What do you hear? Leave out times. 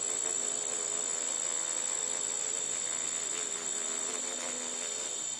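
Crickets trilling steadily in a high, unbroken tone.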